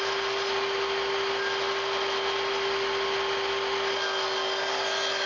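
Sliding miter saw running at full speed with a steady whine, its blade brought down through crown molding to make a miter cut near the end.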